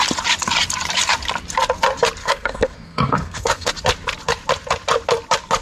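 Seasoned meat being mixed by hand in a metal bowl. A scraping rustle gives way about one and a half seconds in to a fast run of sharp slaps and clicks, about five a second.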